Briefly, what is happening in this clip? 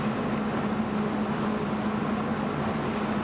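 Steady whirring hum.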